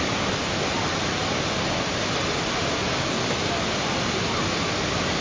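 Cheonjiyeon Waterfall pouring into its plunge pool: a steady, unbroken rush of falling water.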